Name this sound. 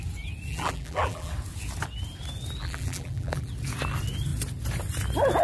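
splashing water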